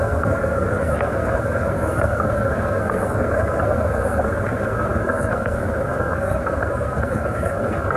Exploración con hidrófonos del torrente y la cascada.